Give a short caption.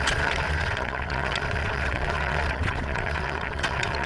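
Dirt bike engine running as the bike rides a rough, overgrown trail, heard from a camera on the front fork, with scattered knocks as brush strikes the camera.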